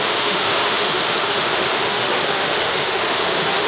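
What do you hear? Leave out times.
Whitewater rapids of a slalom course rushing steadily, an unbroken hiss of churning water.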